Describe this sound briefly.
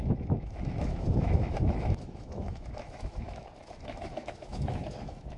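Bicycle rolling over a rough gravel and rock trail, picked up by a camera mounted on the bike: a rumble of tyres on stones with irregular knocks and rattles as the bike jolts.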